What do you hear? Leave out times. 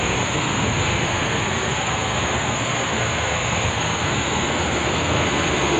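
Steady outdoor background: an even rushing noise with a constant high insect drone.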